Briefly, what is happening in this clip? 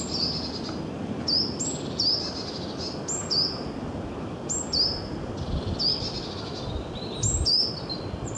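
Small songbirds chirping and calling.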